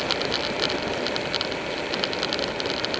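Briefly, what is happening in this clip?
Buell 1125R motorcycle's V-twin engine running at a steady cruise, mixed with the rush of wind and road noise over a bike-mounted camera.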